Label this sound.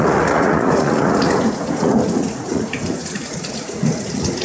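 thunder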